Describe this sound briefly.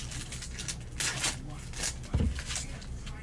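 Foil wrappers of Bowman Chrome trading-card packs being torn open and cards handled, with scattered quiet rustles and crinkles. A few soft thumps come from cards being set down on the table.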